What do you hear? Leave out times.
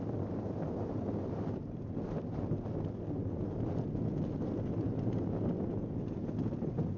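Wind rushing over the microphone aboard a two-seater iceboat sailing fast over the ice.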